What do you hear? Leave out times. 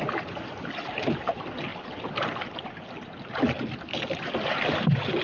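Water slapping and lapping against the hull of a small wooden boat drifting at sea, with wind on the microphone.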